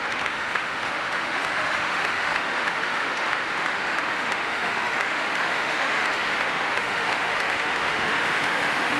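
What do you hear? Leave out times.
Roadside crowd clapping steadily as a pack of racing cyclists passes.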